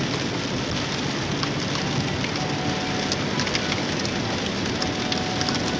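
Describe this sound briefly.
Heavy rain falling on a car's roof and windshield, heard from inside the moving car: a dense, steady hiss scattered with sharp ticks of single drops, with tyres on the wet road underneath.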